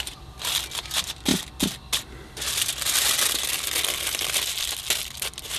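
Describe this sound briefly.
Aluminium foil crinkling and crackling as it is folded and crimped tightly around a brisket by hand.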